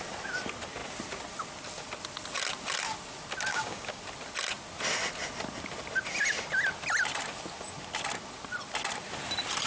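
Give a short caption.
Scattered camera shutter clicks, some in quick pairs, over a quiet background, with a few short high squeaks from African wild dog pups feeding on regurgitated meat.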